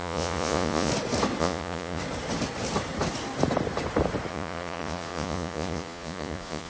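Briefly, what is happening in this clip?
Korail resistor-controlled (신저항) electric multiple unit passing close by, its wheels clattering rhythmically over the rail joints with a heavy rumble.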